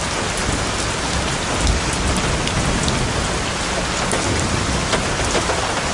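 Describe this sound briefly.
Steady rain falling on a street and on balcony plants, an even hiss. A few brief low rumbles rise out of it.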